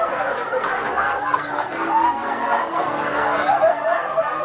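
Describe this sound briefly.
Audience laughing, many voices overlapping without a break.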